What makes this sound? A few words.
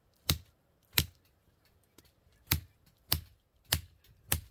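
knocking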